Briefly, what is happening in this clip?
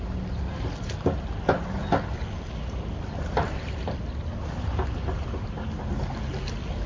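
Sea water washing and sloshing among shoreline rocks, with scattered short splashes and clicks over a steady low rumble of surf and wind.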